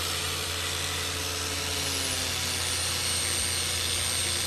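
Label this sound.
grinder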